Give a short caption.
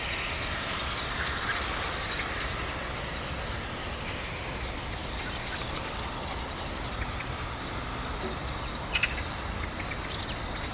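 BR Standard Class 9F 2-10-0 steam locomotive 92214 moving slowly towards the listener: a steady low rumble with a few short knocks.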